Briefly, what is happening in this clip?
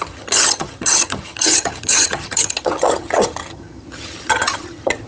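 A power drill boring into timber in two long runs, its motor pitch wavering under load, with knocks and handling noises between.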